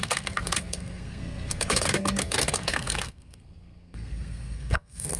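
A car tyre crushing a plastic toy jeep on asphalt: a dense run of plastic cracks and snaps for about three and a half seconds. After a short lull comes a low rumble, then one sharp crack and a few clicks near the end.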